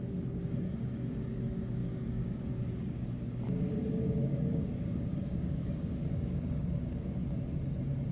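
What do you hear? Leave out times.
Boeing 767-300 cabin noise while taxiing: a steady low rumble and hum from the engines and airframe, heard from a window seat over the wing.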